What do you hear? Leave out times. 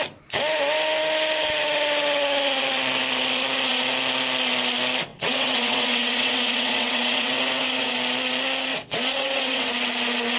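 Titanium Power cordless hammer drill boring into concrete.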